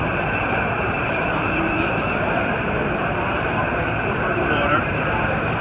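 Steady hubbub of many people talking at once in a crowded exhibition hall, with no single voice standing out.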